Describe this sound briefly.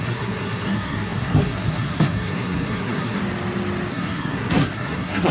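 Sawmill machinery on a belt-driven block mill running with a steady hum.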